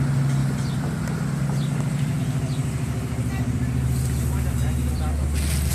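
A steady low engine hum from an idling vehicle, with faint voices over it; the hum shifts to a deeper note about three and a half seconds in.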